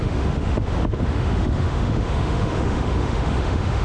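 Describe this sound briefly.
Heavy wind noise buffeting the microphone on a moving Kawasaki KLR650 motorcycle, with the bike's single-cylinder engine running underneath at a steady pace.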